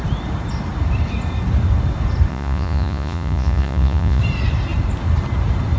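Outdoor ambience: an uneven low rumble of wind on the microphone, with scattered short, faint bird chirps.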